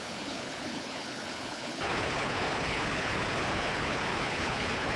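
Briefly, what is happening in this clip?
Water pouring down a dam's stone spillway.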